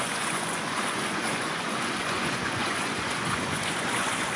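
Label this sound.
waterfall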